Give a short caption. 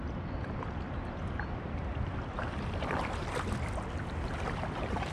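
Kayak paddle strokes.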